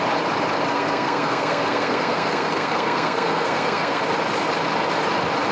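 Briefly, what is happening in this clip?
Fire trucks running at a fire scene: a steady, unbroken engine noise with a constant hiss over it.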